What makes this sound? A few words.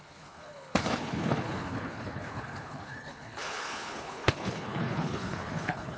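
fireworks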